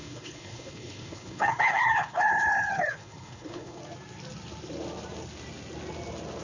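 A rooster crows once, about one and a half seconds in: a few short notes, then a long held note that falls away at the end.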